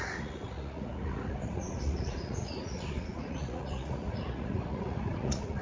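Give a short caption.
A bird cawing.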